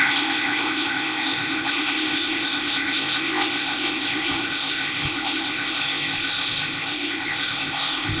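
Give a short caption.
Electric bead-making spindle running with a steady hum while a sapphire blank is pressed against its wet spinning tool, giving a loud, high grinding hiss.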